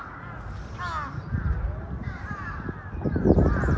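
Crows cawing repeatedly over the background chatter of people, which gets louder near the end.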